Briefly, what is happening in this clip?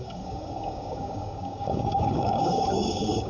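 Scuba diver breathing through a regulator underwater.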